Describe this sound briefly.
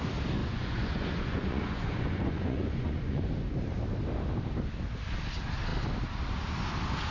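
Wind buffeting the microphones.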